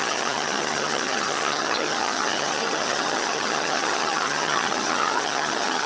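Shallow river water rushing over rounded stones and rocks, a steady, even rush.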